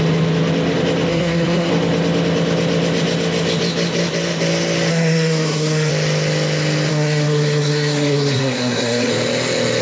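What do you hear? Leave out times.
Diesel pro stock pulling tractor running flat out under heavy load as it drags a weight-transfer sled.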